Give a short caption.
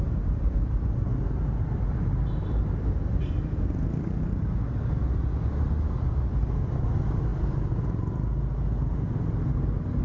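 Riding a Honda automatic scooter slowly through congested city traffic, heard from a helmet-mounted action camera: a steady, loud low rumble of engine and road noise. Other vehicles give several short horn toots.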